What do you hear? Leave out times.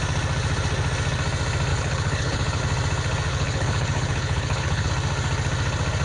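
Two-wheel power tiller's single-cylinder diesel engine running steadily under load while its rotary tiller churns the soil.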